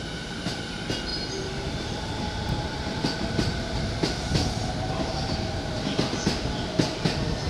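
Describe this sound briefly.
A 15-car E217-series electric train pulling out and gathering speed.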